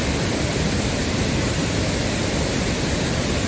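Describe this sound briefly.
Water rushing over a river weir: a loud, steady roar of falling water.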